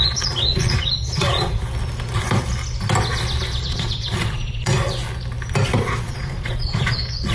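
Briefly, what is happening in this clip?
A metal spoon stirs and scrapes puffed lotus seeds (phool makhana) around a small nonstick pan as they roast, giving irregular clicks and light rattling.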